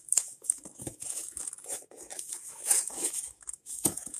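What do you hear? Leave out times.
Cardboard box handled and scraped as a plush toy is worked out of it: irregular crinkling, rustling and small scrapes of card and fur.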